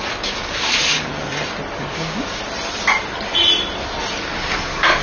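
Hairdressing scissors snipping through hair, along with the rustle of hair being lifted and combed: a few short, sharp high snips, the loudest about half a second in and again near the end.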